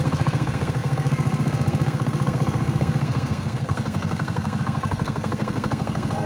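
Outrigger boat's (bangka) inboard engine running steadily under way, with a fast, even pulse.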